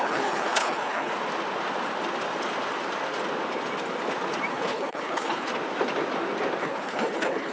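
5-inch gauge miniature train rolling along its track: a steady rumble of small steel wheels on the rails, with a sharp click about half a second in and scattered clicks from the rail joints later on.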